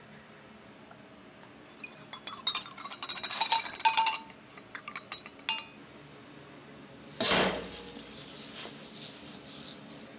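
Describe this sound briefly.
Stainless steel cup and bowl clinking and rattling as water-soaked rice is scooped and tipped out.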